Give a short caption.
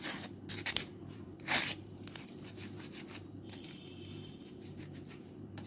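A spoon scraping and pressing wet orange-peel paste through a steel mesh strainer, giving short, irregular rasping scrapes over a steady low hum.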